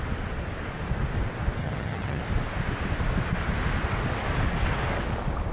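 Sea surf washing and foaming around a wader, with wind buffeting the phone's microphone. The rush of water swells about three and a half seconds in as a wave surges past, then drops off suddenly shortly before the end.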